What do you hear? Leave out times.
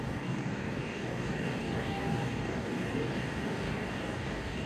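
Ottawa O-Train Line 1 light-rail train (Alstom Citadis Spirit) running through the station.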